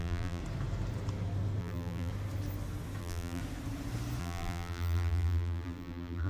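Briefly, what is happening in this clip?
Low rumble of a motor vehicle passing nearby.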